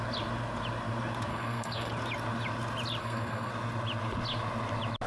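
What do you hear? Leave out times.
Young chickens peeping: short, high, falling calls scattered throughout, over a steady low hum.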